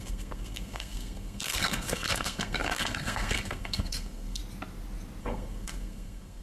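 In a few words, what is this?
plastic bag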